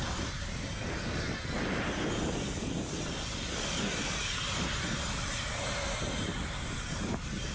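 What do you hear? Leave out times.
Wind buffeting a helmet-mounted action camera's microphone, mixed with bike tyres rolling over an asphalt pump track. The noise is loud, steady and deep, with no clear tone.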